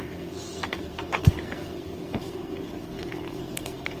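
Typing on a laptop keyboard: scattered key clicks, with one sharper knock just under one and a half seconds in.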